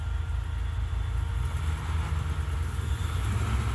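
Ford Bronco's V8 engine running under light throttle, its pitch rising a little about one and a half seconds in and again near the end, while the truck sits hung up on its front differential on a rock ledge, unable to pull itself over.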